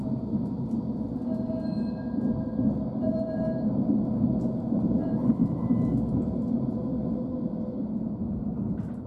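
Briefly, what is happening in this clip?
Tram running on its rails, heard from inside the car.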